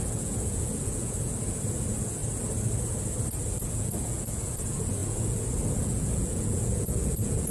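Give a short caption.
Bats giving short, very high-pitched chirps in irregular runs.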